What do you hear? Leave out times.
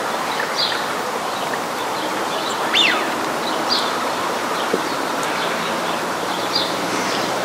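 Open wetland ambience: scattered short bird calls and chirps over a steady background hiss.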